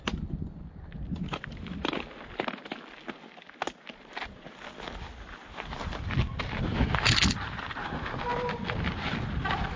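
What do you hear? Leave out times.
Mountain bike descending a rough snowy trail.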